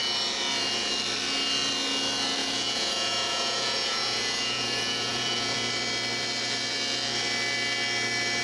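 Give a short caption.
SawStop cabinet table saw running steadily.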